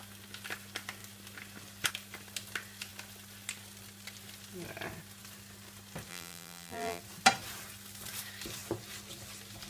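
Chicken in tikka masala sauce sizzling in a non-stick frying pan turned down to low heat: scattered small pops and crackles over a low steady hum, with one sharper knock about seven and a half seconds in.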